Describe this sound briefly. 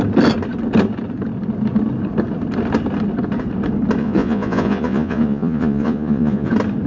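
Summer toboggan sled running fast down a metal trough: a steady rumble with frequent rattles and sharp knocks from the sled jolting in the channel.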